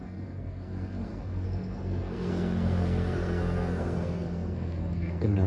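A motor vehicle engine running steadily, growing louder over the first few seconds and then holding. A voice starts near the end.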